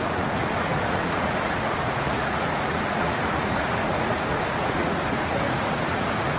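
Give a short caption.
Steady, even rushing noise with no distinct sounds in it.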